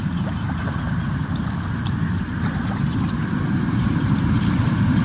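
Hands sloshing through shallow muddy water under a steady low rumble, with a run of rapid high-pitched chirps, about eight a second, from about one to three and a half seconds in, and single chirps before and after.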